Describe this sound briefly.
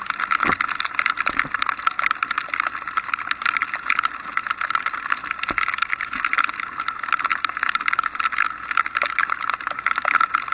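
Rain pattering on a motorcycle-mounted camera while riding over a wet paved street: a steady hiss dense with tiny drop clicks, with a few dull knocks from bumps in the paving.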